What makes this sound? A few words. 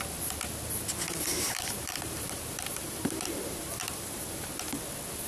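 clicks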